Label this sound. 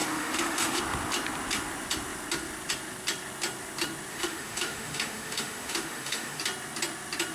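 crossing bell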